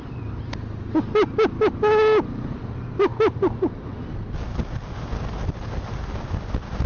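Engine and wind noise from a motorcycle under way, with two quick clusters of short, sharp, high-pitched calls, the first about half a second in ending in one held note and the second about three seconds in.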